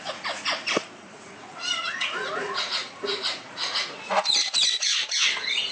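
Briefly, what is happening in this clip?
Rose-ringed parakeets chirping and chattering in a run of short whistled calls that glide up and down.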